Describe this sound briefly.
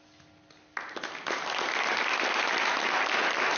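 The last notes of a small instrumental ensemble ring on and fade away.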